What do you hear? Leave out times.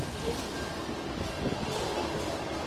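Freight train cars rolling steadily past, wheels clicking over the rail joints in a continuous rumble.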